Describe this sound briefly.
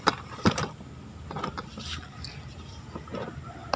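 Scattered light clicks and taps.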